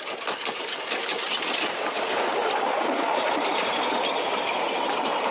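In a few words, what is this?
steam train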